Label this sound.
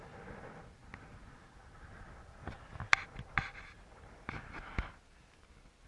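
wind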